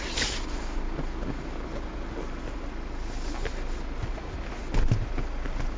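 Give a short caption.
Car noise.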